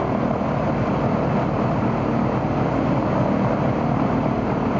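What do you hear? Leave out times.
Il-14's right engine, a Shvetsov ASh-82T radial, running at a steady ground run-up with the propeller turning, after its oil cooler was replaced.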